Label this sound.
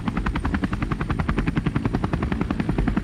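rotor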